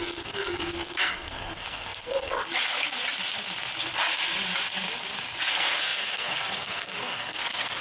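Raw-potato and semolina kebabs frying in hot oil in a pan: a steady hissing sizzle that steps up sharply in loudness about two and a half seconds in.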